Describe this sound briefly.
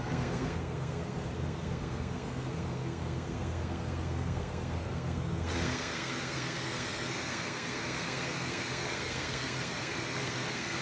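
ATR 72 turboprop engines and propellers running with a steady drone.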